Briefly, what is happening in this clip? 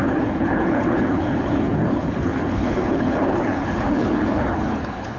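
Airliner flying past close by.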